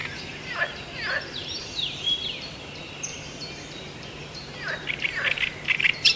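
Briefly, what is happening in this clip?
Several small birds calling and singing: sharp, high whistled notes.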